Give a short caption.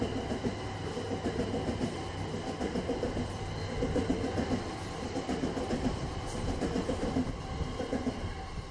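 An E235-series Yamanote Line electric train passes over the level crossing.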